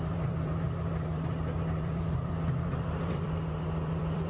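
Diesel train engine idling at the platform, a loud, steady low rumble.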